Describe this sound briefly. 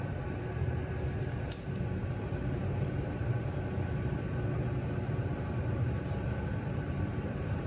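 TIG welding arc on a stainless 316L pipe-to-socket-weld coupling joint, hissing steadily.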